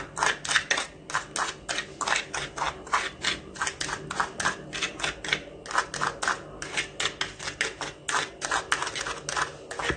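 Metal spoon stirring dry seasoning powder in a small bowl: a run of quick scraping clicks of spoon against bowl, about four a second.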